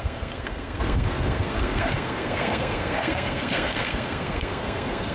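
Hooked catfish thrashing at the surface on a taut line, a run of sharp, irregular splashes over a steady wash of water noise.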